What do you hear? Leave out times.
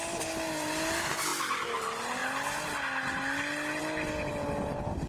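BMW sedan being drifted: its engine revs rise and dip again and again, held high for long stretches between quick drops, with tyres squealing and skidding.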